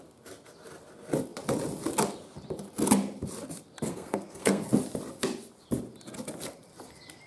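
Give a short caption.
A cardboard box being opened and unpacked by hand: cardboard flaps and packaging rustling, crinkling and scraping in quick irregular bursts.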